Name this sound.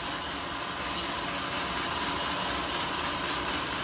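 sawmill saw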